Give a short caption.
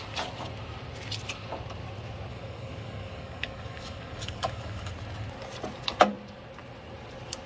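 Scattered small metallic clicks and clinks at irregular intervals from vice grips and needle-nose pliers working on a mower's rubber fuel line at the fuel filter.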